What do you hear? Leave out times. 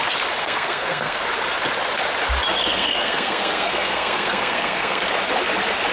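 Forest water stream flowing, a steady even rush of water, with a few faint clicks over it.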